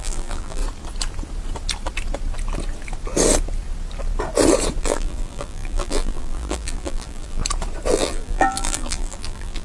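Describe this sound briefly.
Close-up eating sounds of spicy noodle soup.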